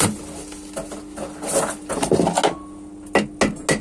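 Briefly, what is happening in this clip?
Stick (arc) welding: the electric arc crackling and hissing steadily.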